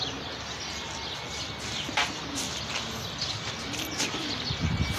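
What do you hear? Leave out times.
A flock of black shamil pigeons cooing low, with a few sharp wing flaps and clicks as birds shift about.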